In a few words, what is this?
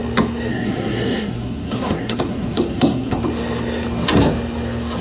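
metal parts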